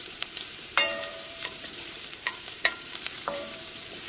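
Stainless steel ladle stirring chopped vegetables and mustard seeds frying in oil in a stainless steel pan: a steady sizzle with several clinks of metal on metal, some of them ringing briefly, the loudest about a second in.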